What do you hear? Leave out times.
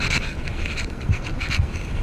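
Footsteps climbing steel grating stairs, with irregular scratchy scuffs and low soft thumps.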